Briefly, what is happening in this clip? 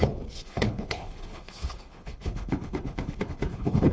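PVC dust-collection pipe and a plastic wye fitting being handled and pushed together: irregular rubbing, scraping and knocks, with quiet pauses between them.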